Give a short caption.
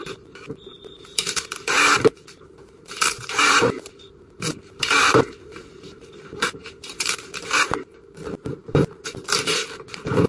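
Vinyl wrap film being worked down onto a plastic car headlight over knifeless tape: short, intermittent scraping strokes with gaps between them, and a few sharp clicks.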